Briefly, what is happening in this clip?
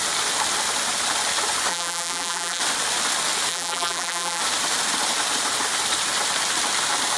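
Small waterfall splashing steadily, thin streams of water falling over stepped rock ledges onto stone.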